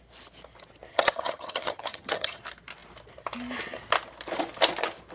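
Handling noise: clothing rustling and scraping against the camera microphone, with scattered clicks and knocks. Faint voices come through now and then.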